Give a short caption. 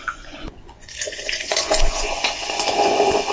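A can of Welch's soda cracked open with a sharp, loud pop and hiss.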